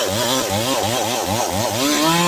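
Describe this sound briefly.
Two-stroke chainsaw cutting into a large tree trunk, its engine pitch wavering as the chain bites under load.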